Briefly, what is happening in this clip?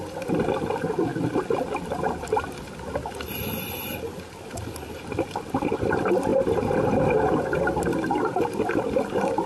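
Scuba diver breathing through a regulator underwater: a short hiss on each inhale.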